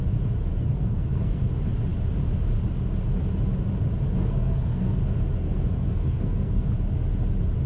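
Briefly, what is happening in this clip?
Steady low rumble of a car driving on a rain-wet road, heard from inside the cabin.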